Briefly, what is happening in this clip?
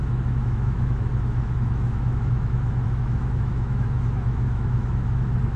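Solaris Urbino 18 IV articulated city bus's Euro 6 diesel engine and drivetrain running, heard from inside the passenger cabin as a steady low hum.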